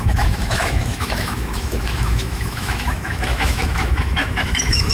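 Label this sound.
dog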